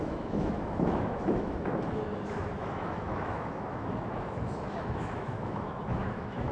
docks de jolliette marseille
enregistré sur nagra ares bb lors du tournage vieilles canaille